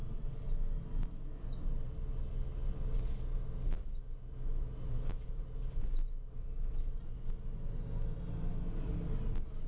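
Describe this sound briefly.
MAN NG313 articulated bus's CNG engine and Voith automatic gearbox running under way, heard from inside the passenger cabin as a steady low rumble.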